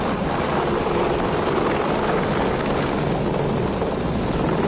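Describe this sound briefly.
Shuttle helicopter landing, its rotor and engine noise loud and steady throughout.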